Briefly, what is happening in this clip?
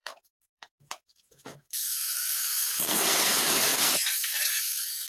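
Electric angle grinder running up and cutting through a long LED light fixture.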